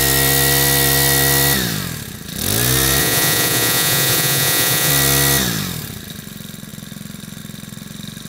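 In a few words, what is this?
brush cutter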